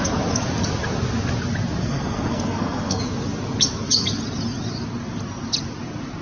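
Small bird calling: a run of thin, very high chirps, each a quick sweep up and down, repeated about a dozen times and loudest about halfway through. A steady low rumble runs underneath.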